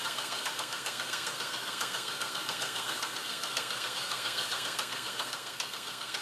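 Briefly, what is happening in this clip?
Milling machine spindle running while its cutter takes a trial cut along the edge of a quarter-inch steel plate: a steady machine hum with a fine rapid chatter of the cutter in the steel.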